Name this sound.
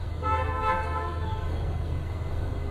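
horn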